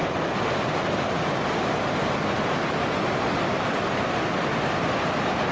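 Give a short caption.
Steady rush of fast-flowing water from the white-water mountain river and waterfalls, an even, unbroken noise throughout.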